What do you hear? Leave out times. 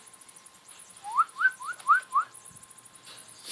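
Young raccoon chirping.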